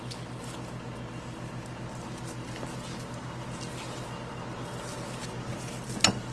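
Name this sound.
frying steak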